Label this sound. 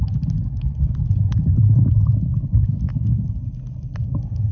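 underwater noise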